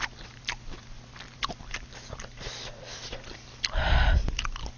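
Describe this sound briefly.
Close-miked chewing of a mouthful of spicy boneless chicken feet: many small wet clicks and smacks of a firm, chewy bite.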